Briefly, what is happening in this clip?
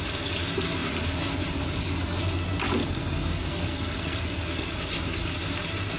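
Sliced green peppers sizzling in seasonings in a non-stick frying pan as they are stirred with wooden chopsticks, a steady frying hiss with occasional light clicks of the chopsticks against the pan. A steady low hum runs underneath.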